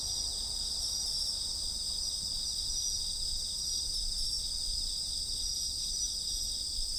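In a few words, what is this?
cricket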